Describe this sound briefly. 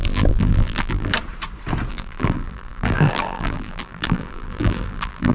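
Footsteps of a person walking on a path: a run of irregular steps and scuffs.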